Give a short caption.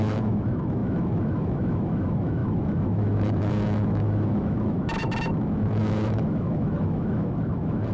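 Patrol car at highway speed, heard from inside the cabin: a steady hum of engine and road noise.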